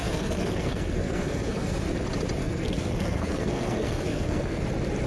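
Steady wind rumble on the microphone over open sea, with the low wash of the water.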